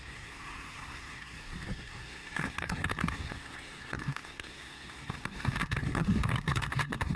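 Water pouring down onto a waterproof action camera, a steady rushing hiss that turns, about two and a half seconds in, into a rapid run of sharp splashes and hits on the housing.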